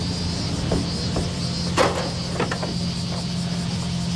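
Insects chirring steadily at a high pitch over a low steady hum. A few scattered clicks or knocks come through, the sharpest about two seconds in.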